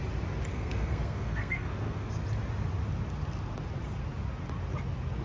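Outdoor background noise: a steady low rumble, with a brief pair of rising high chirps about one and a half seconds in.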